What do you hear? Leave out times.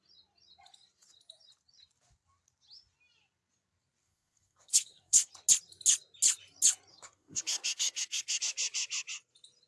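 Birds chirping: loud, sharp, high-pitched calls come in quick series.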